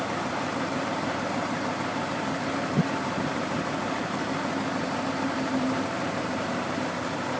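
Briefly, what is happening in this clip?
Truck engine running steadily while a telescopic hydraulic hoist slowly raises a steel end-dump box.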